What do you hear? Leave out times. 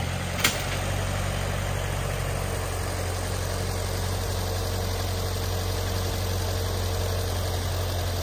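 Allis-Chalmers D10 tractor's four-cylinder gasoline engine running at a steady low speed as the tractor is driven onto a trailer.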